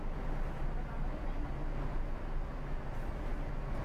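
Scania K360 coach's diesel engine running steadily at low revs, heard from inside the driver's cab as a deep, even hum.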